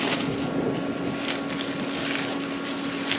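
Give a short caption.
Thin plastic shopping bag rustling and crinkling in irregular bursts as it is untied and pulled open by hand, over a steady faint hum.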